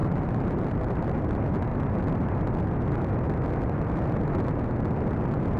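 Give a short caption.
Steady drone of a small propeller plane's engine and the rush of air in flight, heard from a camera on board.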